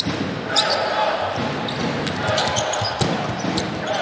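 A basketball being dribbled on a hardwood court, with short sneaker squeaks and steady crowd noise and voices in the arena.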